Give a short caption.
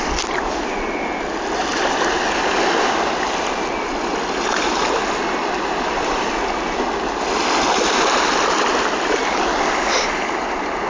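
Small waves lapping gently on a sandy shore.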